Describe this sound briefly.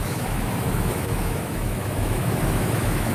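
Steady rushing of water, echoing in a concrete storm sewer tunnel, with no distinct events.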